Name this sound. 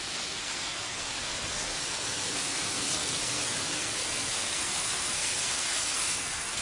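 tyre spray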